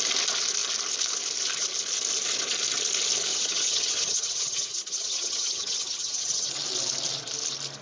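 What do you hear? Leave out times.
Kohler Dexter urinal flushing from its flushometer valve: a sudden burst as the valve opens.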